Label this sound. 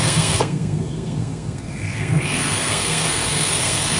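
e-cigarette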